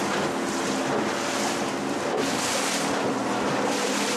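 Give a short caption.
A small boat's motor running steadily under way.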